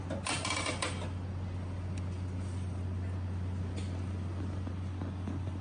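A quick run of plastic clicks and knocks from a capsule (gacha) vending machine in the first second, as the capsule settles in the chute, then a steady low hum with a faint click about four seconds in, as the capsule is taken out.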